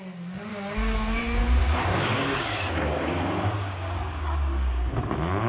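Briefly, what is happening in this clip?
Ford Escort Mk2 rally car engine revving hard, its pitch climbing and dropping again and again through gear changes, over several separate passes cut one after another.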